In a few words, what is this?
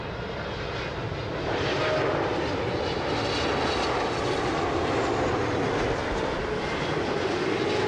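jet airliner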